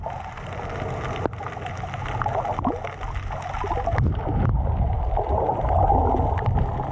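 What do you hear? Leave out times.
Underwater sea sound picked up with the microphone below the surface in shallow water: a continuous muffled rumbling and gurgling of moving water, with scattered faint clicks.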